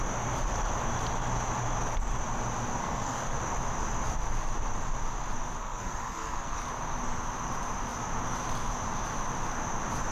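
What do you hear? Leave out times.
A steady, high-pitched trill from a chorus of insects, with an uneven low rumble and hiss beneath it that rise and fall.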